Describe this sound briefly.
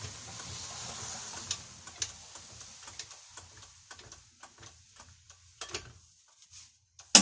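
Hydraulic floor jack being pumped to raise a truck, giving many irregular sharp clicks and metallic knocks with the handle strokes. A single loud metal clank stands out late on.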